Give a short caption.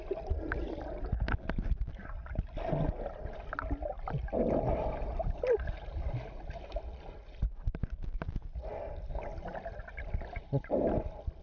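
Lake water lapping and sloshing around a camera at the surface.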